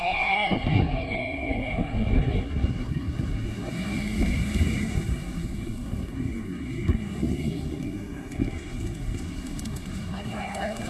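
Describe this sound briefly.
Off-road vehicle engine revving up and down in slow swells as it rides over sand dunes. After a short dropout, a loud, steady rushing noise of riding with wind on the microphone takes over.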